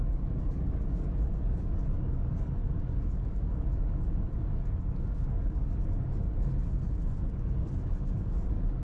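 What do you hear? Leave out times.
A car driving at speed on an asphalt highway: a loud, steady low rumble of road and wind noise.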